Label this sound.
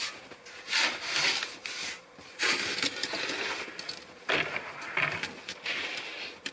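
snow shovel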